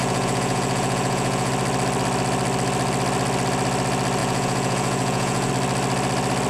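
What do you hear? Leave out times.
A small cordless-drill DC motor, fed from a battery charger, spinning a Buhler printer motor as a generator. It runs with a steady whine made of several held tones that never changes or stops, so the charger has not cut out from the motor drawing too many amps.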